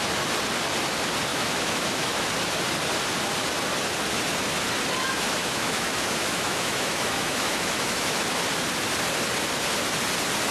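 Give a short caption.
Trümmelbach Falls, a glacier-fed waterfall pounding through a narrow rock gorge: a loud, steady rush of falling water.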